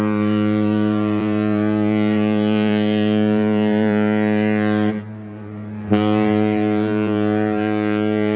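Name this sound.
ship horn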